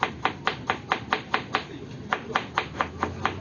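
Kitchen knife chopping a carrot on a wooden board, a quick, even run of knocks about five a second.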